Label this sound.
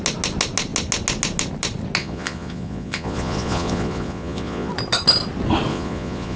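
spoon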